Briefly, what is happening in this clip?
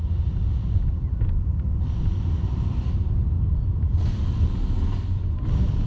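Steady low rumble of a vehicle's engine and tyres on the road, heard from inside the cabin while driving through city traffic.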